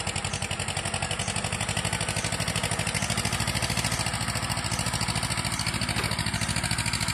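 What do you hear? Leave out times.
Tractor diesel engine running steadily as it puddles a flooded rice field, growing slightly louder as it draws nearer.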